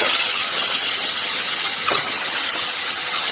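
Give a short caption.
Onions and ginger-garlic-onion paste sizzling in hot oil in a kadai as they are stirred with a metal spatula: a steady frying hiss that gets gradually quieter, with a couple of faint spatula scrapes.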